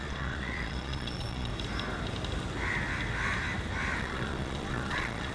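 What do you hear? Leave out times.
A feeding flock of flamingos calling: many short calls, scattered and overlapping, over a steady low background rumble.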